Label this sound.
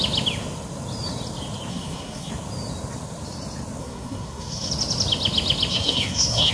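bird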